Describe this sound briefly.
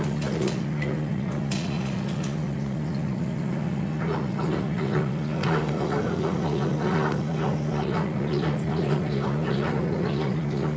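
Aquarium pump running with a steady low hum, water trickling and bubbling over it with small irregular ticks.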